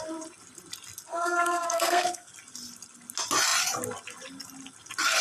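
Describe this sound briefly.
Metal spoon stirring noodles in a metal pot of soup, clinking sharply against the pot's side at irregular intervals, with some liquid sloshing. A person's voice sounds in between the clinks.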